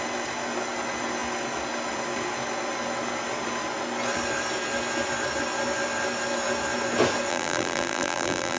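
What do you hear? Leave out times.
Stand mixer running steadily, its motor humming as the beater mixes chopped walnuts and raisins into applesauce cake batter.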